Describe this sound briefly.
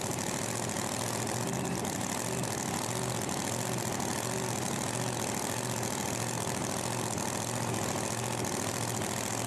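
Supercharged drag-race V8 idling steadily at a constant, loud level, with no revving.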